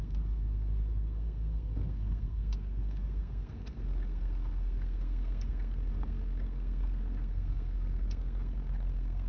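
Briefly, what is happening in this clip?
Road noise inside a moving car's cabin: a steady low rumble, with scattered light ticks.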